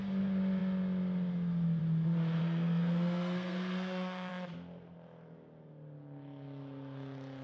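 Car engine and exhaust held at high revs, a loud steady note that slides a little lower in pitch. About four seconds in, the sound cuts abruptly to a quieter, lower steady engine note that grows slightly louder toward the end.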